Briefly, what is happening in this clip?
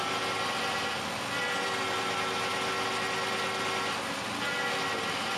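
Tractor diesel engine running steadily while it powers the hydraulics of a trailer-mounted Palfinger PK3700 timber crane as the boom and grapple are swung. The engine note shifts slightly as the crane valves are worked.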